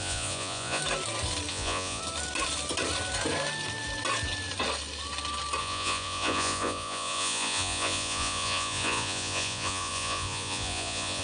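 Small fish frying in hot oil in a wok, sizzling steadily, while a spatula is stirred through the pan and knocks against it with sharp clicks about a dozen times.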